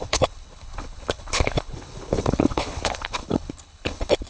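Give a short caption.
Irregular sharp clicks and knocks from hands handling a Drozd MP-661K airgun, fingers on its receiver and controls.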